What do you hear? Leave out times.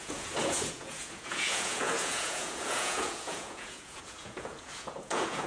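A wooden board slid along the floor and pressed against the base of a plastered wall, giving dry scraping and rubbing with a couple of knocks.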